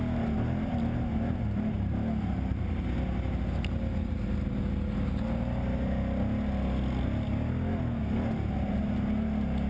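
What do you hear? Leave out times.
ATV engine running under way, its pitch rising and falling as the throttle is worked along the trail.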